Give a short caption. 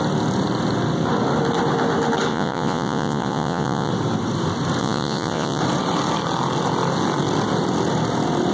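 Small motorcycle engines running in a moving group ride, heard from one of the bikes.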